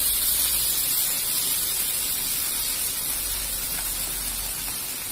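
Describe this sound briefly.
Prawn masala sizzling and simmering in a pan, a steady hiss that slowly fades.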